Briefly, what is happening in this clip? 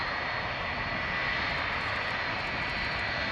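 Boeing 757-300 jet airliner's engines whining steadily as it rolls along the runway after landing, with a high-pitched fan tone.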